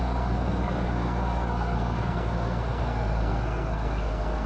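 Diesel engine of a Grove RT530E rough-terrain crane running steadily at a low, even pitch, with no change in speed.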